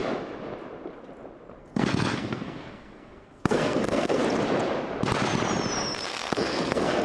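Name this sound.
fireworks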